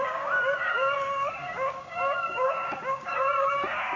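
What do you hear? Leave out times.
A pack of beagles baying together, several voices overlapping in drawn-out cries that rise and fall: hounds in full cry on a rabbit's track.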